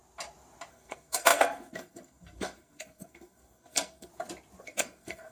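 Screwdriver working a screw loose inside the sheet-metal frame of a Rancilio Silvia espresso machine: scattered metallic clicks and clinks, with a louder cluster of them about a second in.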